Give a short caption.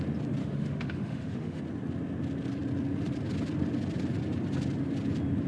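Articulated lorry's diesel engine running steadily under way, a low drone with road noise and occasional light knocks.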